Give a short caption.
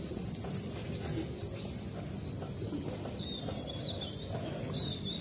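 Steady high-pitched drone of insects in the garden.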